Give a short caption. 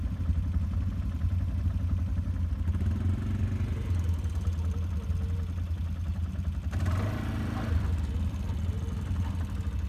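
Quad bike (ATV) engine idling with a steady low hum.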